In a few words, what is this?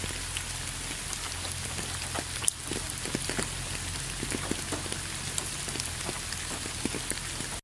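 rain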